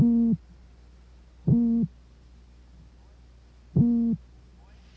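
Male toadfish's courtship call: three short hoots at one steady pitch, each about a third of a second long. This is the 'boatwhistle' a male toadfish sounds to attract a female, unlike his territorial drumming.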